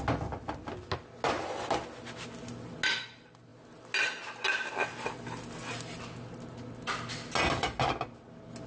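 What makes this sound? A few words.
frying pan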